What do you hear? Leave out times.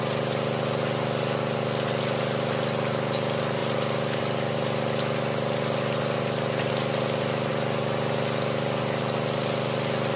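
Small engine-driven water pump running steadily at a constant speed. It supplies water through the hose to the hand-turned drill pipe while a borehole is wash-drilled.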